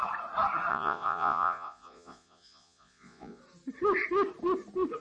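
An audience of men laughing at a joke, dying away about one and a half seconds in. Near the end one man laughs on his own, a quick run of about six 'ha' sounds. It is heard through an old cassette tape recording.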